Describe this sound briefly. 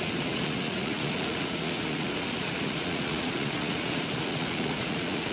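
Swollen, muddy floodwater rushing and churning over a stepped drop in a stone-lined channel: a loud, steady rush of water.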